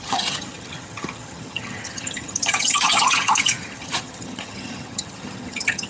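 Water splashing and dripping as handfuls of soaked spinach leaves are lifted out of a bowl of water to drain. The splashes are soft, with the loudest lasting about a second midway and a few small drips near the end.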